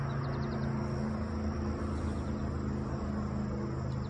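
A steady low hum with a few even pitch lines, like a distant engine, under insects chirping in short rapid trills that recur about every second and a half.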